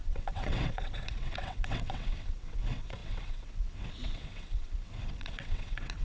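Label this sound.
wind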